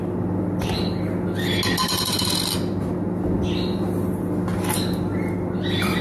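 A steady low electrical hum, broken about two seconds in by a quick rattling run of clicks lasting under a second, with a single sharp click near five seconds and a few faint short mouth-like noises.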